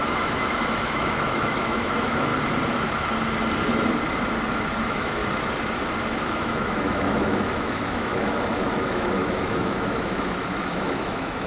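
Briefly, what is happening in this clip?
1905 BC Electric interurban car running along the track, with a steady high-pitched whine over a continuous running noise.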